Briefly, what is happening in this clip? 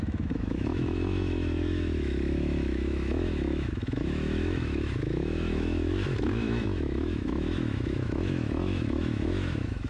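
ATV engine revving, the throttle opened and eased repeatedly so the pitch rises and falls.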